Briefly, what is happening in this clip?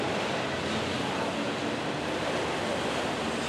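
Freight train of autorack cars rolling past, a steady noise of steel wheels on the rails.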